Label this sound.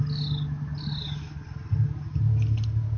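animal chirps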